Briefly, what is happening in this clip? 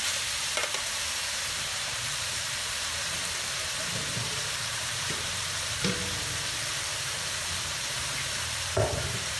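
Chicken with shredded lemongrass and citrus leaves sizzling steadily as it stir-fries in a metal wok.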